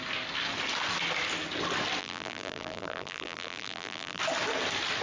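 Shallow water splashing and sloshing, with hollow plastic play balls knocking together as a child moves about in a small inflatable ball pool.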